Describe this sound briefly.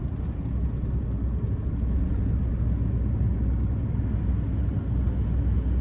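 Steady low rumble of engine and tyre noise from a truck driving at road speed.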